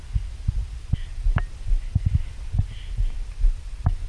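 Footsteps on a dirt trail and bumps from a handheld camera carried by a walking hiker: irregular low thumps about twice a second, some with a sharp click, over a steady low rumble.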